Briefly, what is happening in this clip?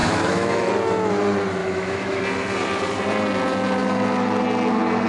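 A group of propeller-driven radio-controlled 3D aerobatic model planes flying together, several engine notes overlapping.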